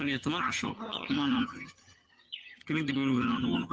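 Speech: a person talking in short broken phrases, then a long drawn-out voiced syllable held for about a second near the end.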